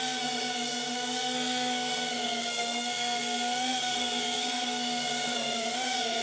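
FPV drone's electric motors and propellers whining steadily at a near-constant pitch as it flies slowly and low, the pitch wavering slightly near the end.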